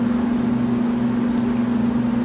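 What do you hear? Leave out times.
Steady low hum with a faint hiss behind it, unchanging throughout: background room tone with no other sound.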